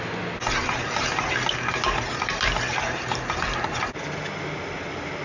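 A run of light, irregular clinks and clicks of kitchen utensils against a pot, lasting about three and a half seconds and sharpest in the middle, then softer kitchen background.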